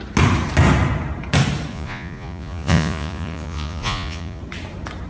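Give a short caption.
A futsal ball being kicked and bouncing on a hard tiled floor in a large echoing hall.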